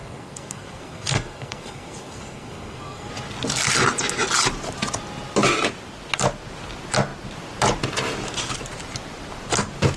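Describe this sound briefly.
Hands poking, squeezing and stretching thick, airy slime: an irregular run of sharp pops and clicks as trapped air bursts, with a few short sticky tearing, crackling stretches.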